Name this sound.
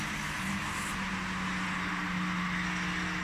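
firecracker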